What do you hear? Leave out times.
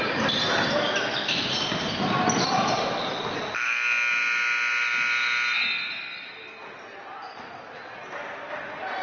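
Basketball game in a gym: a ball bouncing on the hardwood and voices around the court.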